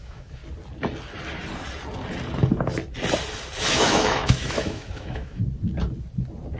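A soaked sponge pressed down and squeezed in a sink of soapy water: wet squelching and fizzing lather. The longest and loudest squeeze comes about two and a half to four and a half seconds in, with a few sharp clicks and soft splashes.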